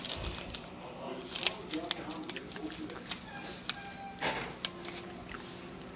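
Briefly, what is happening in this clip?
Scattered small clicks and crinkles of a jelly bean bag being handled as a bean is picked out.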